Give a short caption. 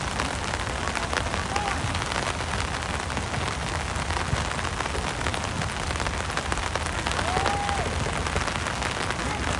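Steady rain falling, with many small ticks of drops landing close to the microphone.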